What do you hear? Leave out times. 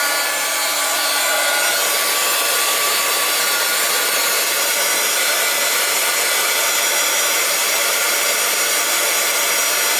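Handheld craft heat gun running steadily.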